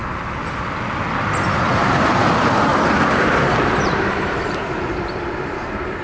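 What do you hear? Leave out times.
Street ambience: a passing vehicle.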